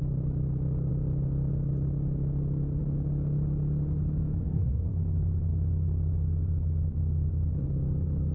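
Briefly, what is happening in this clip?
Yamaha MT-07's parallel-twin engine running under way, its note rising and dropping back several times as the throttle and gears change.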